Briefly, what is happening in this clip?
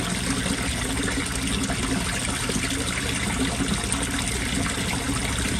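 Steady trickling and splashing of running water in a koi pond.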